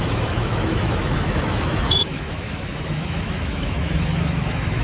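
Heavy rain pouring down on a city street as a steady hiss, with motorbikes and other traffic running through the wet road underneath. About two seconds in there is a brief click and the downpour continues slightly quieter.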